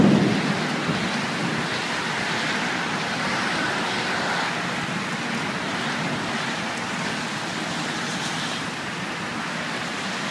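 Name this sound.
thunderstorm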